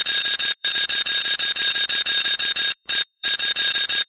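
An alarm bell ringing continuously and loud, with rapid repeated strikes and a bright metallic tone; it cuts out abruptly twice, once briefly just under a second in and again for about half a second around three seconds in.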